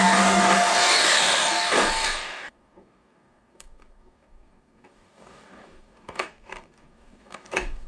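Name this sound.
router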